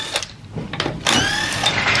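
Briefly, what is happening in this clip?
Cordless impact wrench spinning the loosened wheel nuts off a car's wheel.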